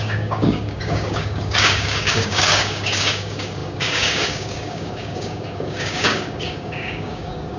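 A few short rustling, brushing noises over a steady low hum: close handling and clothing noise.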